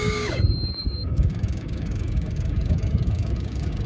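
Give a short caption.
Electric deep-drop fishing reel winding in a blueline tilefish. Its motor whine wavers up and down in pitch as it labours against the load, an effort that points to a decent-sized fish.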